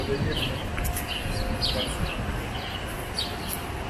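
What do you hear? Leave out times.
Small birds chirping faintly in short, scattered chirps over a low, steady background hum.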